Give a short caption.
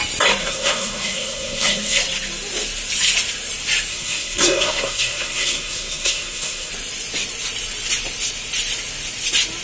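Grated radish frying in a steel kadai while a metal spatula stirs it, with a faint sizzle.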